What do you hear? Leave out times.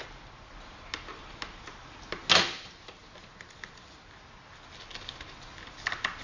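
Screwdriver prying apart the plastic shell of a 2005 Toyota Sequoia sun visor and peeling off its glued fabric cover.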